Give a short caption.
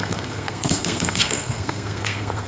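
Kittens scrabbling and playing on carpeted and plastic cat play stations.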